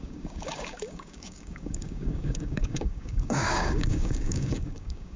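A hooked bass splashing at the surface and being lifted out of the water beside the boat, a loud splash about three and a half seconds in that lasts around a second, with scattered small clicks before it.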